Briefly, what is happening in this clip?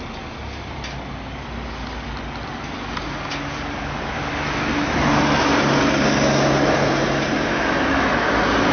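A road vehicle passing by.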